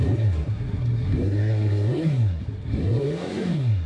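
Suzuki Hayabusa's 1340 cc engine, fitted with a Two Brothers exhaust, revved from idle in about three throttle blips. The note rises and falls each time, the last two blips longer than the first.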